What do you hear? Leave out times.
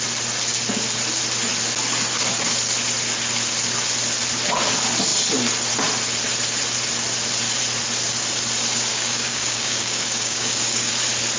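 Bell pepper and onion sizzling steadily in pork-chop drippings in a wok.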